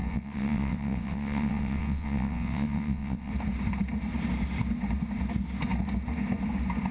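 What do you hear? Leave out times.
Rigid inflatable speedboat running at high speed: a loud, steady engine drone mixed with the rush of wind and water.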